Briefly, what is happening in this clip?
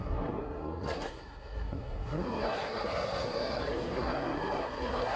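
Brushless motors and propellers of a 5-inch FPV quadcopter, heard from the onboard camera.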